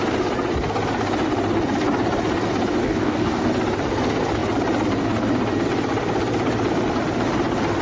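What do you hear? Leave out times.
Military helicopter running loud and steady.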